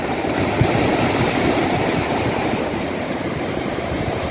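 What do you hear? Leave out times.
Ocean surf.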